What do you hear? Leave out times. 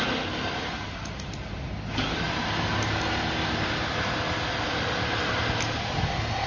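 A few light metal clicks from steel bolt fittings and brackets being turned by hand on a wooden sofa base, over a steady mechanical hum and hiss.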